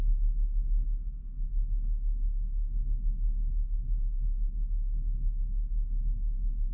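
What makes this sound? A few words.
ship engine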